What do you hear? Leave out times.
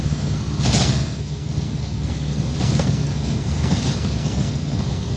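Wright StreetLite Max micro-hybrid bus heard from inside the saloon as it drives.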